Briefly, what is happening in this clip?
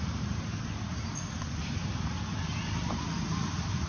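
Steady low rumble of distant road traffic.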